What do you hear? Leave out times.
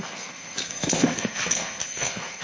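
A beagle playing with a kitten on a blanket: irregular scuffling, rustling and short soft dog noises, with no barking.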